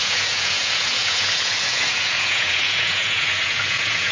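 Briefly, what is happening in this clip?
Food frying in a pan, a steady loud sizzling hiss that holds level throughout.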